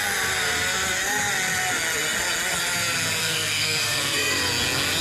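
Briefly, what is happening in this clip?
Angle grinder with a cutting disc cutting through metal on a car's underside. It runs hard and steady, its motor whine slowly falling in pitch under load.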